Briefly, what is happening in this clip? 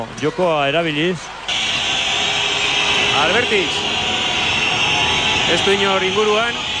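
TV basketball commentary: a voice speaking over steady arena crowd noise.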